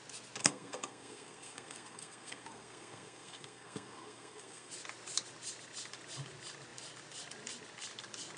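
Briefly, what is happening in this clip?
Light, irregular clicks and taps of a Torx screwdriver and the parts of a copper-scaled folding knife being handled and screwed back together.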